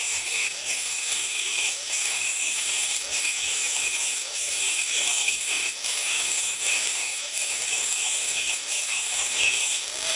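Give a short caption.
Angle grinder with a cutoff wheel cutting through a steel-and-copper cu mai billet, a steady high grinding hiss.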